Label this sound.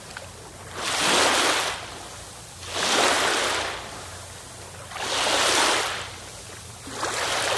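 sea waves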